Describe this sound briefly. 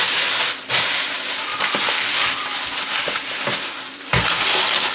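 Thin plastic grocery bag rustling and crinkling loudly as it is pulled off a vacuum-sealed package of pork spareribs.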